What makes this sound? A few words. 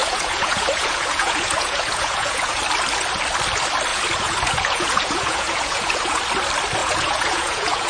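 water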